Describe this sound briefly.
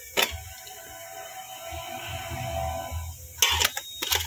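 Raw chicken pieces being mixed by hand with onion, garlic paste, spices and oil in a metal pot: wet squelching and rustling with sharp clicks.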